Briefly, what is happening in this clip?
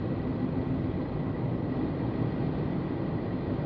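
Steady road and engine noise heard inside a moving car's cabin.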